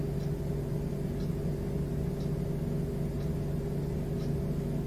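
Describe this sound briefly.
Steady mechanical hum made of several held low tones.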